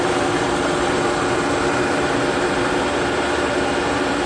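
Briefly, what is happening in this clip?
Bridgeport tracer mill running steadily, its spindle turning a 1/4-inch four-flute ball nose end mill that cuts a black walnut grip blank, a constant machine hum with the hiss of the cut.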